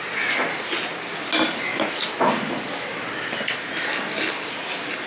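Stainless steel plates and bowls clinking as they are handled and food is mixed by hand on a steel plate: a few sharp clinks, the loudest about one and a half seconds in.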